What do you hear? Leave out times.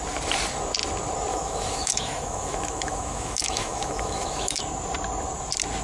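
Pearls clicking against one another as they are picked out of an opened freshwater mussel and dropped into a palm.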